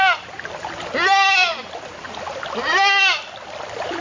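A goat bleating three times, about a second and a half apart, each call rising then falling in pitch.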